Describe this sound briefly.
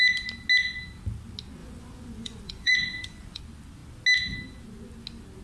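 SUNLUX XL-9309 wireless barcode scanner giving six short, high good-read beeps, each one marking a successful decode of a GS1 DataBar barcode on a test card. The beeps come at uneven intervals, two of them in quick pairs, with faint clicks in between.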